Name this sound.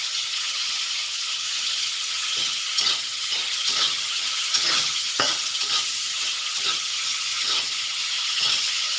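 frying food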